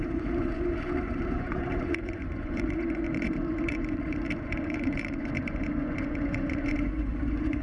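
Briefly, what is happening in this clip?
Electric scooter riding on asphalt: a steady motor whine that drifts slightly in pitch with speed, over a continuous rumble of wind and road noise, with frequent small rattling clicks from bumps.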